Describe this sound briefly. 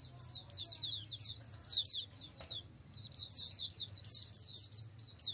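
A flock of caged white-eyes (pleci) singing together, a dense, unbroken chorus of many rapid, high chirping notes overlapping.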